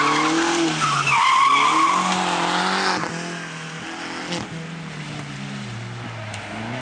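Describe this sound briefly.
Skoda Octavia estate driven hard around a tight course, its engine revving up and falling back over and over as it accelerates and brakes between corners. Its tyres squeal several times in the corners.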